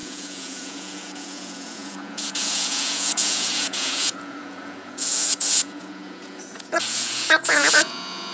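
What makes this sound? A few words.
airbrush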